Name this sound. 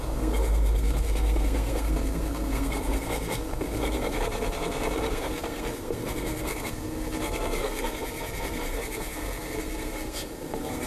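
coloured pencil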